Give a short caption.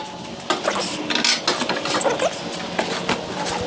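Small metal parts and tools clattering on a steel fixture table as they are handled, with packaging rustling.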